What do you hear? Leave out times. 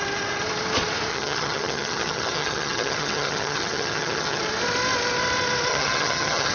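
Radio-controlled Axial SCX10 III Jeep CJ-7 crawler's electric motor and gears whining under load as it climbs rock, the pitch wavering with the throttle and rising higher as it goes.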